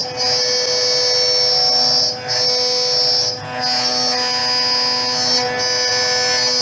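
CNC router spindle with a two-flute end mill cutting 5083 aluminium plate 2 mm deep per pass: a steady high whine over the cutting noise, dipping briefly about four times.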